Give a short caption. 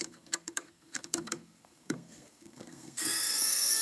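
Small electric screwdriver running with a high whine, turning small screws in the servo mounting holes of a plywood rail to cut threads in the wood.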